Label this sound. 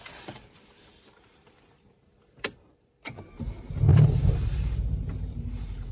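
car engine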